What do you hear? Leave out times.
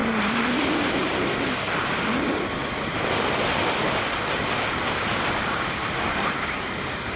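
BMW G650GS single-cylinder engine running under way, its note rising and falling several times as the rider accelerates and eases off, over heavy wind and road noise.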